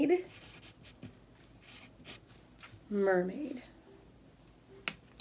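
A woman hums a long "mmm", the letter sound of M, held steady and then rising in pitch at its end. A shorter "mm" follows about three seconds in, with faint strokes of writing or drawing on paper between the two.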